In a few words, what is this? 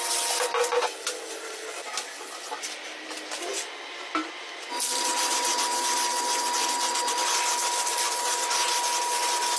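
sanding block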